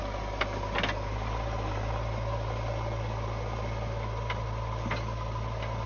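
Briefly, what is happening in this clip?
JCB 3DX backhoe loader's diesel engine running steadily as the machine drives over rough, rutted mud, with a few sharp metallic clanks from the machine.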